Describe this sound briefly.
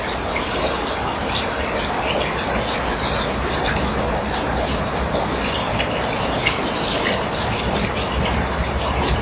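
Small birds chirping and twittering in the background, many short high calls coming in quick clusters, over a steady hiss and a low rumble.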